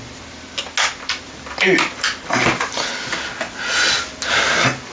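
Cables being handled on a tabletop: a few sharp clicks and some soft rustling.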